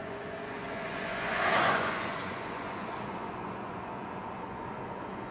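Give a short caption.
Renault ZOE driving at low speed, heard from inside the cabin: tyre and road noise with the faint steady tones of its pedestrian warning sound.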